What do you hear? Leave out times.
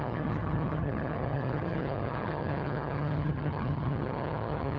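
Jet airliner engines.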